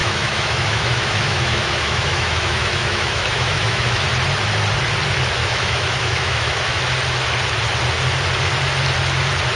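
Shallow river water running over a broad shelf of flat rocks: a steady rushing hiss with a low rumble beneath, unchanging throughout.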